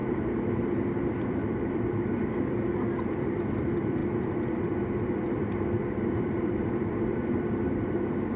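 Boeing 737 jet airliner heard from inside the cabin while taxiing: the engines' steady drone with a constant low hum over a rumble.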